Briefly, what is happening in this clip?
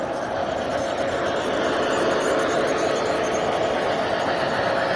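Model trains running on the layout: a steady electric motor whine with the rumble of wheels on the track, growing louder as a passenger train passes close.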